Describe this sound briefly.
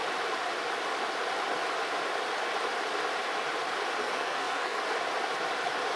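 Small river flowing over rocks in a shallow riffle: a steady, unbroken rush and babble of water.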